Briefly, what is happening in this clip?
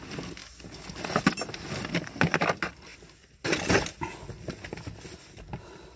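Hand rummaging through a soft zippered fabric tool bag: metal tools and sockets clinking and fabric rustling in irregular bursts.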